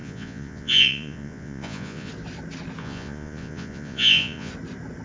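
Hands rubbing and handling journal paper, with faint clicks. Two short high chirp-like squeaks about three seconds apart stand out above it.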